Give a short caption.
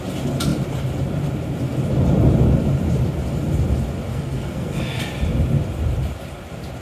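Thunder rolling over steady rain.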